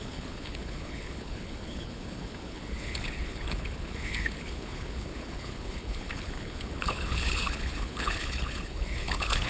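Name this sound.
fish splashing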